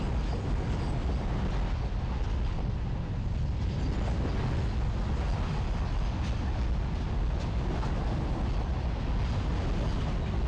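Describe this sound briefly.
Freight train of covered wagons passing at speed.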